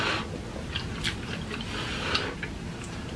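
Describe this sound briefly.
Noodles being slurped and chewed with the mouth close to the microphone.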